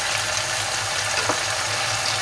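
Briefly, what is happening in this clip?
Raw mango pieces sizzling in hot spiced oil in a pan, a steady hiss with a faint tap or two.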